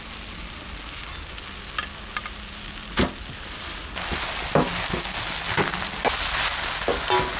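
Parotta frying on a hot iron tawa over a wood fire: a soft sizzle that grows louder about halfway through as oil is poured onto the griddle, with several sharp taps of a metal spatula against the pan.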